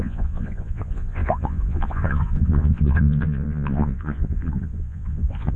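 Water churning and bubbling as a netful of fish is let go back into the river, heard underwater: a dense low rumble with many small clicks and knocks, busiest around the middle.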